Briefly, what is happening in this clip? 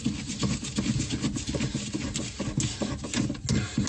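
Flathead screwdriver tightening a hose clamp on a corrugated dishwasher drain hose fitted to a brass tailpiece: irregular small clicks and scraping, with rustling of the hose and gloved hands.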